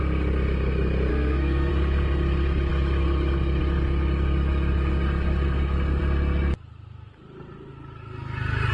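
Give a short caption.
Riding noise on a moving scooter.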